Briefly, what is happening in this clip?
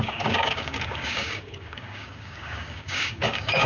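Mongoose chewing a fish: a quick, irregular run of crisp crunching clicks, with a couple of short quieter pauses.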